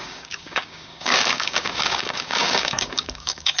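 A foil-lined Doritos bag crinkling as a hand reaches into it, with a burst of crinkling a little over a second in, then crisp crunching and chewing of a tortilla chip.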